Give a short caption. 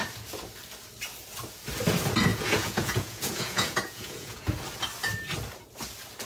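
Kitchen clatter: irregular knocks and clinks of dishes, pots and utensils being handled and set down on the counter and stovetop.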